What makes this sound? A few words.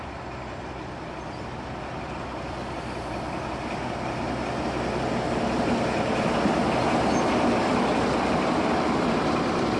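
freight train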